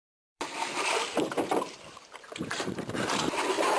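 After about half a second of silence at an edit, water splashing and sloshing around canoes, with knocks and clatter against a canoe hull.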